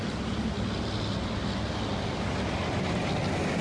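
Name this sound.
traffic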